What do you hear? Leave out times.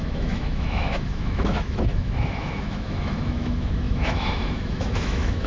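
Scattered knocks, scuffs and handling noises over a steady low hum.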